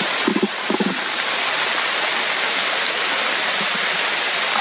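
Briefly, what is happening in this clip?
Heavy rain falling steadily on rainforest foliage, a constant even hiss.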